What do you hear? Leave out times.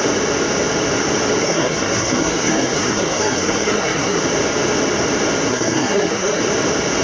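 Steady noise inside the flight deck of an Antonov An-124 Ruslan on approach, its four D-18T turbofan engines running evenly, with several faint steady whines in the noise.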